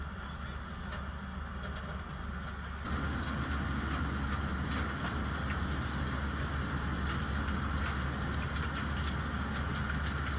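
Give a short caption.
Tractor-drawn potato harvester running: a steady engine drone under the constant rattle of the chain conveyors and potatoes clattering as they tumble.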